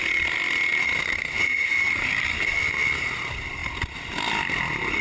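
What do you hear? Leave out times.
1986 Honda CR250 single-cylinder two-stroke motocross engine running hard under racing load, heard close up from a camera worn by the rider, the throttle opening and closing with brief drops in revs a few times.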